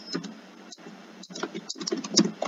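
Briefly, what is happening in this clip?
Typing on a computer keyboard: a faint, irregular run of key clicks.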